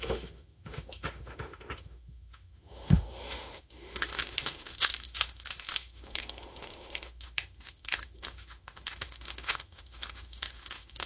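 A stack of trading cards being gathered and squared up by hand: rustling and clicking that gets busier about four and a half seconds in, with a single thump a little before.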